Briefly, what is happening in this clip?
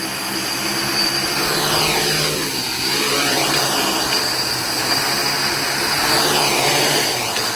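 Four Emax MT2213 935kv brushless motors spinning 10-inch (1045) propellers on a DJI F450 quadcopter, throttling up from idle and lifting into a low hover.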